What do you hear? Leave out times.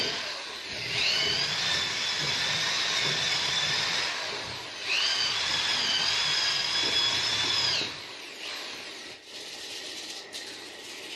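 Corded electric drill spinning a wire brush against the bore of an aluminium motorbike wheel hub: a loud, steady high whine in three runs with short breaks.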